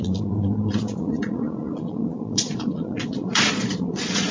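Pet rabbit grooming its front paw on a towel: faint small wet clicks and soft scuffs of licking, with two louder brief scuffing noises near the end.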